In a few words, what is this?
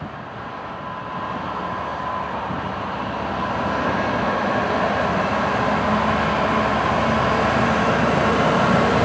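train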